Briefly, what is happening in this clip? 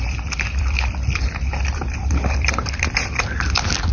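A litter of one-month-old puppies lapping milk from one bowl: a faint, quick, irregular patter of small clicks and slurps from several tongues at once.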